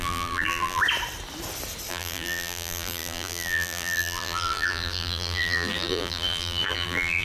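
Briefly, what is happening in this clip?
Forest birds singing: a quick run of chirps.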